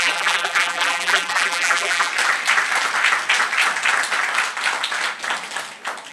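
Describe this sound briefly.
Audience applauding.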